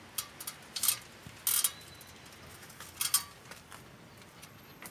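Scattered clicks, scrapes and light metallic rattles of hand tools and fittings being handled at an air conditioner outdoor unit's service valves.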